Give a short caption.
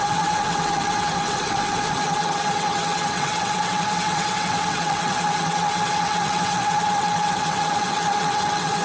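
Electric gear motor of a plastic injection machine running steadily as it drives the piston forward. Its open, unlubricated gearbox gives a steady whine of constant pitch over a low hum, and it is quite noisy.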